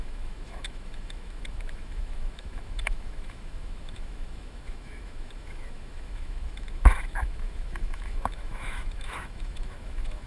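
Scattered clicks and knocks from footsteps and the handheld camera pole, with one sharp knock about two-thirds of the way through. Under them runs a low rumble of wind on the microphone.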